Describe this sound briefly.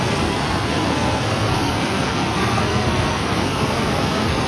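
Waterfall falling into a pool, a steady rush of water.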